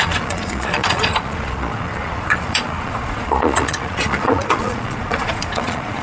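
Hoist chain clinking and metal knocking irregularly as an engine hanging from the chain is shifted by hand.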